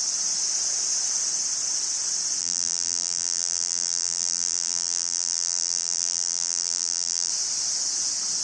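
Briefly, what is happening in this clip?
Cicadas buzzing in a steady, unbroken high-pitched chorus.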